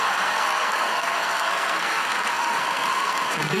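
Large audience applauding steadily, with a man's voice resuming near the end.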